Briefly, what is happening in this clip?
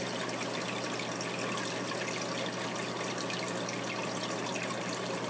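Water in a saltwater aquarium trickling steadily as it circulates, over a steady low hum.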